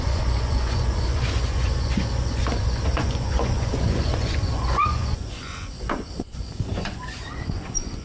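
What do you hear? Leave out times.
Night chorus of crickets and insects over a low hum, with scattered soft footsteps and clicks.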